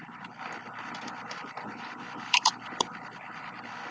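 Three short, sharp clicks about two and a half to three seconds in, the first two close together, over faint room noise.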